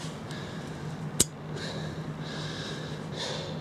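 A man's audible breaths over a steady low hum, with one sharp click about one and a half seconds in.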